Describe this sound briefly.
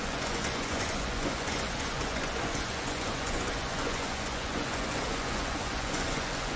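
Heavy rain falling in a steady, even hiss of drops.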